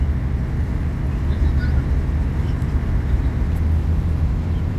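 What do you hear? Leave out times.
Steady low outdoor background rumble.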